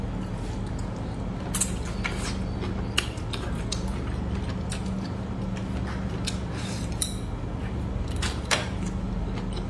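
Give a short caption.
Close-miked eating of stir-fried green beans: scattered sharp crunches and clicks as the beans are bitten and chewed, with light chopstick taps, over a steady low hum.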